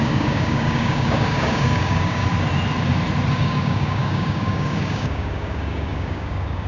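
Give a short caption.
Bell B25D articulated dump truck's diesel engine running as it passes close by, with a high steady whine.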